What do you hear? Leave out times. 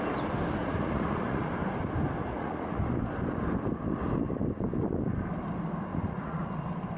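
Boeing 737-800 airliner with CFM56 turbofans passing low overhead on final approach. The jet noise builds to a loud, steady level, with a high whine that falls in pitch as the aircraft goes over.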